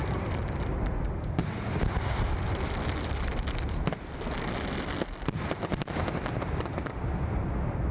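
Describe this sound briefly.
Aerial firework shells bursting in a dense, unbroken barrage: deep booms overlapping with many sharp bangs and crackle.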